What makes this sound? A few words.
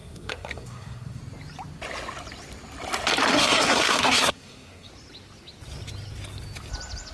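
water splashing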